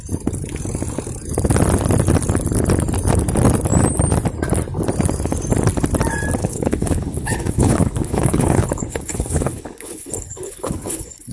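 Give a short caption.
Mountain bike rolling over a rough dirt trail, heard through a handlebar-mounted camera.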